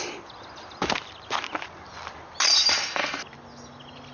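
A disc golf disc strikes a metal chain basket, a bright metallic clatter of chains and cage lasting under a second, with a few sharp knocks before it. The putt does not go in.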